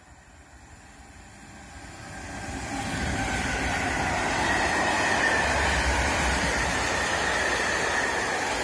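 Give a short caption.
Mixed freight train hauled by two BB 27000 electric locomotives in multiple passing through at speed.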